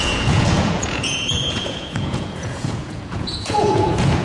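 Basketball game play on an indoor court: the ball bouncing, and several high sneaker squeaks, with a short shout near the end.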